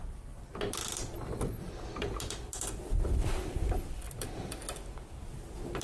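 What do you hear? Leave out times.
Matco double flex-joint box wrench ratcheting on a bolt, in several short bursts of rapid clicking, with lighter metal knocks between the bursts.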